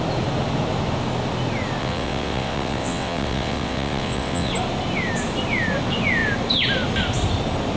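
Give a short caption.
A songbird singing: two runs of clear whistled notes, each note sliding downward in pitch, the notes coming faster and louder as each run goes on.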